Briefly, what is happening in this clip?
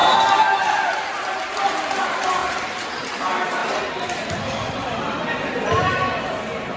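A volleyball rally in a gym: the ball struck and bouncing off the wooden floor, amid players' calls and spectators' voices carrying through the hall.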